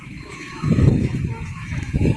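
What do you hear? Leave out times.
Irregular low rumbling and buffeting on a handheld microphone carried at walking pace, typical of wind and handling noise.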